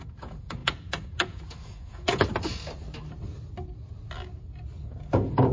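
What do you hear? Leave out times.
Scattered clicks, knocks and rubbing from reinstalling a car's upper radiator hose: hose clamp pliers working a spring clamp and the rubber hose being worked onto its fitting.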